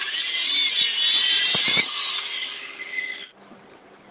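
Handheld electric circular saw ripping a wooden board lengthwise, its high motor whine dipping and rising in pitch as the load on the blade changes. It cuts off suddenly about three seconds in.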